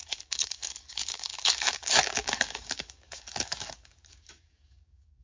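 Foil wrapper of a trading-card pack being torn open and crinkled for about four seconds, then a few faint ticks as the cards come out.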